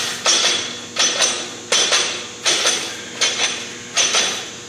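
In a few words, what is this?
barbell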